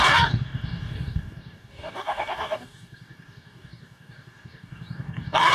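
Goats bleating in turn: a loud, wavering bleat at the start, a quieter one about one and a half seconds in, and another loud bleat near the end.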